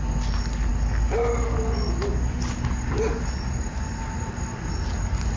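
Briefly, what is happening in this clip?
Night-time outdoor ambience of crickets trilling steadily over a low rumble, with faint distant voices now and then.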